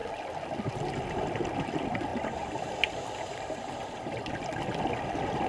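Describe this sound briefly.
Scuba regulator breathing underwater.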